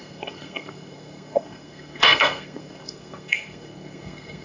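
A glass tumbler being handled and set down on a hard surface: a few soft clicks, then two sharp clinks in quick succession about two seconds in and a last lighter clink near the end.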